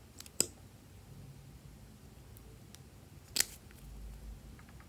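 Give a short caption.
Small sharp plastic clicks from handling pencil-shaped lip tint pens and their caps.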